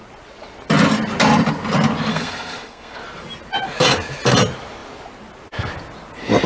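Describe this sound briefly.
Oven door worked while a glass baking dish is put in.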